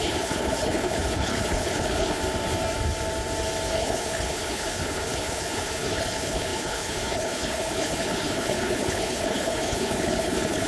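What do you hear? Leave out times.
A jet turbine running steadily: a constant whine on two fixed pitches over a loud rushing noise, with a fluttering low rumble underneath.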